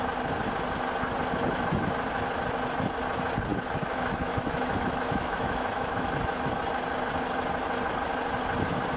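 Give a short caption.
A machine engine running steadily, a continuous hum with several held tones at an unchanging speed.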